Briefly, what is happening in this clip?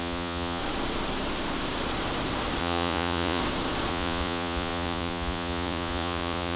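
Sunflower seed cleaning and dehulling machinery running: a steady, even din of machine noise with a low hum through it.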